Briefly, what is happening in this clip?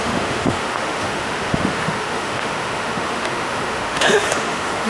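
Steady outdoor street background noise, a hiss-like haze.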